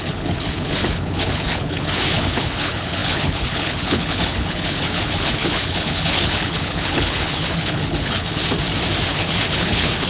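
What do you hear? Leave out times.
Rain hitting the windshield and roof of a moving car over steady tyre and road rumble, heard from inside the cabin.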